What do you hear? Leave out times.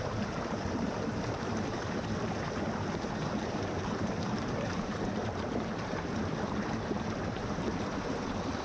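Stream water rushing and splashing over boulders in a small cascade, a loud, steady rush with no letup.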